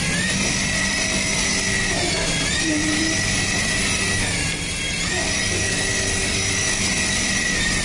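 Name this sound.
toy helicopter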